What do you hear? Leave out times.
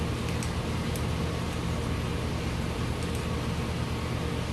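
A steady low mechanical hum, with faint small clicks now and then from small plastic and metal parts being handled at a steering wheel hub.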